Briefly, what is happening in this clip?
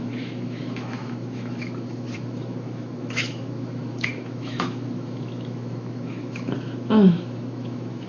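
Open-mouthed chewing: a handful of sharp, wet lip smacks and clicks spaced irregularly.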